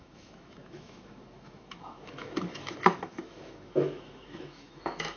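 Small metal tools clicking and tapping against a circuit board and the workbench, a scattered series of sharp clicks with the loudest about two and a half seconds in.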